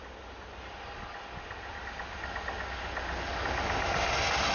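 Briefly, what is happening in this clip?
Class 66 diesel-hauled freight train, its wagons loaded with long pipes, passing over the level crossing at speed.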